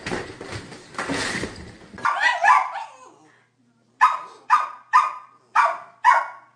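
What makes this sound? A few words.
dog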